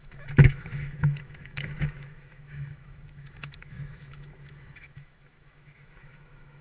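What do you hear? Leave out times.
Wind rushing over a body-mounted action camera's microphone as a bungee jumper falls and swings on the cord.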